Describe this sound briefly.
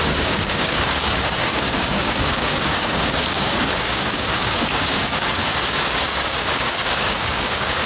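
Heavy rain mixed with small hail falling steadily.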